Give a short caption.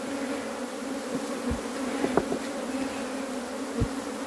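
Honeybees (Apis mellifera) buzzing in large numbers around an opened hive, a steady hum with no let-up. A few short, sharp knocks stand out over it.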